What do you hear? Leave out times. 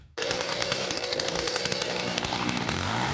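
Gas chainsaw running and cutting through a stump's roots down in the dirt, its engine speed rising and dipping again and again as it bogs in the cuts.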